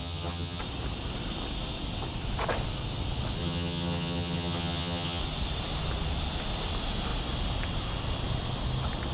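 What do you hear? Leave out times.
Insects shrilling in a steady, unbroken high-pitched drone, over low wind rumble on the microphone, with a few faint ticks.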